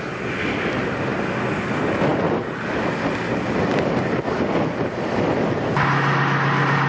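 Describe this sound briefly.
Peterbilt semi truck's diesel engine.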